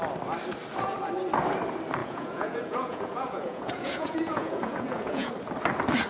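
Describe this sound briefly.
Men's voices shouting from ringside in a sports hall, with several sharp smacks of boxing gloves landing during the exchanges.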